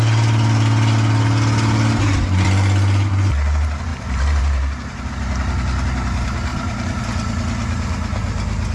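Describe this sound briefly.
A 1953 Chevrolet 5700 cab-over truck's 235 inline-six engine running as the truck drives. It is heard partly from inside the cab.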